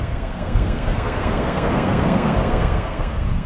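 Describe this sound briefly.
Sea surf breaking and washing on a beach, in repeated swells, with wind buffeting the microphone in a steady low rumble.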